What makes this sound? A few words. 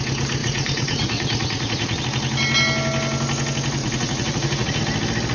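vehicle engine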